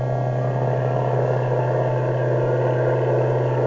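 A steady low mains hum on an old film soundtrack. Within the first second a faint, even drone of a propeller aircraft engine fades in and then holds.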